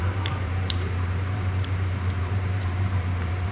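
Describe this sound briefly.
Steady low hum of room background noise, with a few faint light clicks as a small FPV drone's plastic frame and prop guards are handled.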